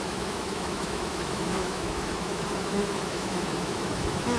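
Many honeybees buzzing around a freshly installed package colony: a steady, low droning hum.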